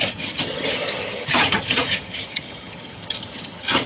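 Light clicks and clinks of metal VEX robot parts, a screw and nylon spacers being handled and fitted by hand, with a denser cluster of clicks about one and a half seconds in and another near the end.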